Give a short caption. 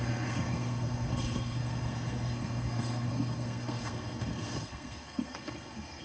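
Small electric motor of a compact twin-tub portable washing machine humming steadily.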